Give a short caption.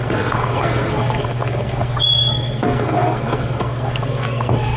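A pot of okra soup simmering on the stove, with a crackling, bubbling sound over a steady low hum and a couple of sharp clicks.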